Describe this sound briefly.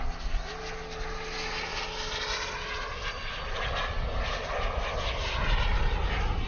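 Turbine engine of a radio-controlled Yak-130 model jet making passes overhead.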